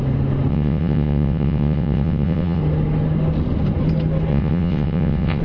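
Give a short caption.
Kia Forte Koup SX's 2.4-litre four-cylinder engine pulling hard, heard from inside the cabin over road and tyre noise.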